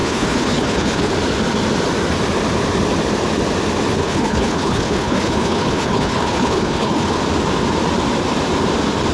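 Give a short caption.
Buderim Falls waterfall: water pouring over the falls in a steady, unbroken rush that does not change in loudness.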